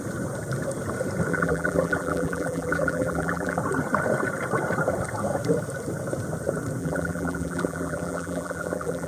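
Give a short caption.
Underwater noise picked up by a submerged camera: a steady hiss with irregular bubbling and crackle from scuba divers' exhaled air bubbles.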